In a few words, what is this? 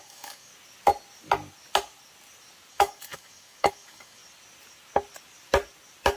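wood chopping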